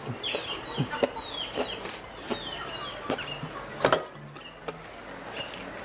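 Instant fried noodles slurped and chewed close to the microphone, with wet smacking clicks, the loudest about four seconds in. Hens clucking in the background, a run of short falling calls.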